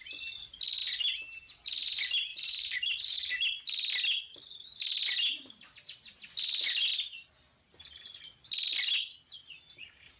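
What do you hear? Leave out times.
Prenjak songbirds calling loudly and excitedly.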